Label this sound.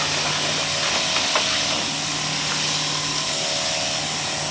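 backpack sprayer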